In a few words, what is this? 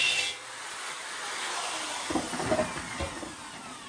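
electric drill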